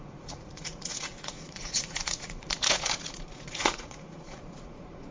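Foil trading-card pack wrappers crinkling in the hands, an irregular run of crackles that is loudest about two to four seconds in.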